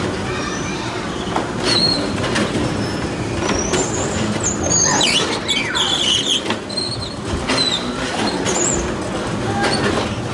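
A constant hubbub of many children playing, with short high-pitched shrieks and squeals rising over it again and again, and a few knocks.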